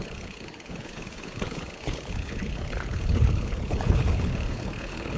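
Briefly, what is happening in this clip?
Mountain bike riding down a narrow dirt singletrack: tyres rolling over dirt and rock under a steady low rumble, with scattered clicks and knocks from the bike rattling over the bumps.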